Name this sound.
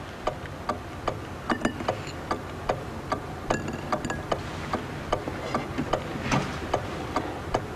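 clock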